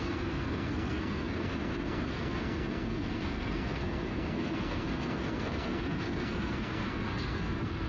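Freight train tank cars rolling past close by: a steady rumble of steel wheels on the rails, with faint clicks.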